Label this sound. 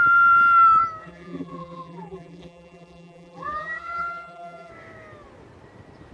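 cat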